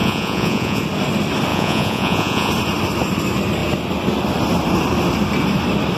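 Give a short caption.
Mixed freight train cars (tank cars, covered hoppers, boxcars) rolling past close by: a steady rumble of steel wheels on the rails.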